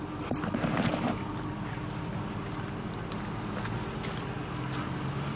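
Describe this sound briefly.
Jeep Grand Cherokee engine idling low and steady.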